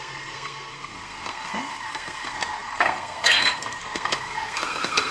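Electric stand mixer running, its flat paddle beating flour and water into dough in a steel bowl: a steady motor whine, with two metallic clinks a little past halfway.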